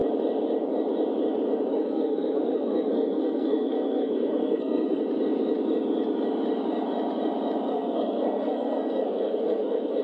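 Onboard sound systems of O gauge Conrail SD80MAC model locomotives playing a steady diesel engine idle while the train stands still.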